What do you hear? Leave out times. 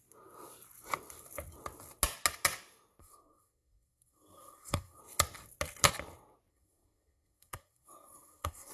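Table knife sawing slices off a block of canned Spam: several bouts of soft scraping strokes with short pauses between them, and a few sharp clicks of the knife.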